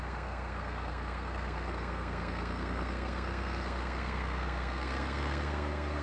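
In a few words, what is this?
tractor engine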